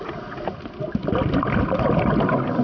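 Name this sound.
scuba bubbles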